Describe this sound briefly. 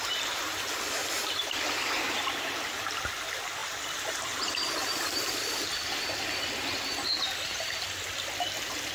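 River water running steadily, a continuous rushing flow.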